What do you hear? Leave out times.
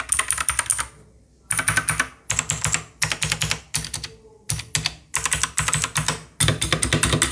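Fast typing on a Fuhlen M87S tenkeyless mechanical keyboard with Huano Blue clicky switches and PBT pudding keycaps.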